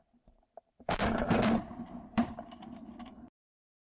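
Several shotgun shots in quick succession from more than one hunter, a tight volley about a second in and one more shot a moment later, fired at Canada geese flushing off the water. The sound cuts off suddenly shortly before the end.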